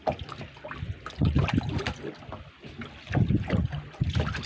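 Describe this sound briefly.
Gusty wind buffeting the microphone, with irregular knocks and thumps from a small fibreglass boat.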